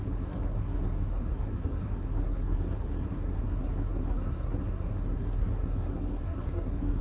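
Steady low machinery drone with a constant hum, with a few faint clicks from steel wire rope strands being handled.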